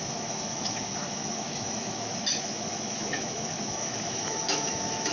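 A metal spoon clinks twice against a copper crêpe pan, about two and four and a half seconds in, over a steady high-pitched trill of crickets.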